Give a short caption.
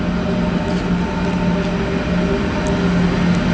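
A DSB MF (IC3) diesel multiple unit approaches slowly. Its diesel engines give a steady droning hum that grows gradually louder as the train draws nearer.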